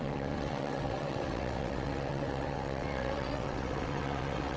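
Engine of the John Deere vehicle towing a farm ride's train cars, running steadily at low speed with an even hum.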